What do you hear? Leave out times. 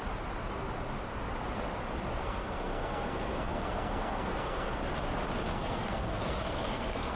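City street noise with a vehicle passing.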